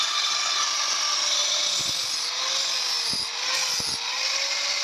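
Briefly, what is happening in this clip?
Angle grinder with an abrasive disc grinding a steel spear blade. The motor's steady whine dips in pitch again and again as the disc is pressed into the steel.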